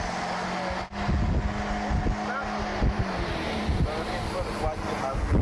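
Steady running noise of a moving car heard from inside, with a low engine hum that drops in pitch about two and a half seconds in, a few low bumps, and faint voices from the street.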